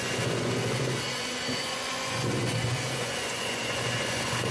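Electric hand mixer (a Cosmos) running, its beaters churning a thick minced-fish paste for tekwan in a plastic bowl. It keeps a steady motor whine, and the sound swells heavier three times, about two seconds apart.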